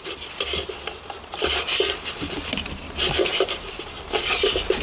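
Hands rubbing and pressing on the inside of a thin wooden box as an LED light is stuck down with double-sided tape: a few separate scuffing rubs with small knocks of wood.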